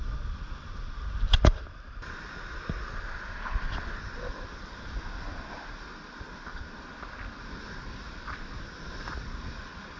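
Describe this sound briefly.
Outdoor ambience on a rocky coastal track.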